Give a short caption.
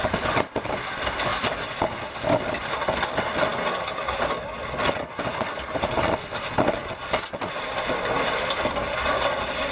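Steel push-sled (prowler) skids scraping and grinding continuously over asphalt as the sled is driven along.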